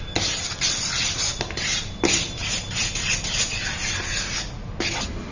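Metal spoon stirring and scraping thick banana-oat pancake batter in a plastic bowl: quick repeated rasping strokes, with an occasional click of the spoon against the bowl.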